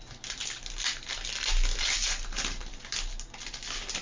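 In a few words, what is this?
card wrapper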